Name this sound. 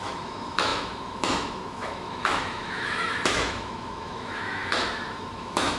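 knocks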